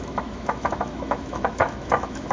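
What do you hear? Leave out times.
Wire whisk beating instant pudding mix and milk in a bowl: rapid clicking and tapping of the wires against the bowl, in spells with short pauses.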